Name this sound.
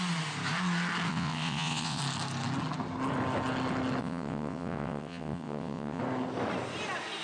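race car engine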